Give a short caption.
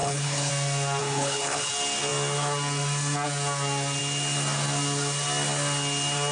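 Bosch GEX 18V-125 brushless cordless random orbit sander running steadily while sanding pre-primed timber with a 220-grit Diablo SandNet mesh pad: a constant hum with a high whine and the hiss of the abrasive on the wood.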